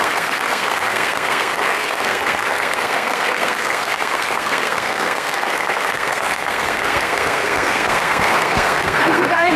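A large audience applauding, a steady, dense clatter of many hands clapping at once. A voice comes up over the clapping near the end.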